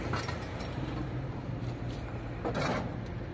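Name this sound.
vehicle engine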